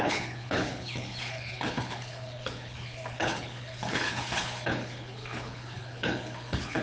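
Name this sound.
stilts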